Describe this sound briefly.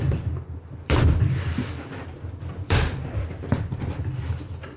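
Cardboard shipping box being opened by hand: flaps pulled up and packing inside rustled and shifted.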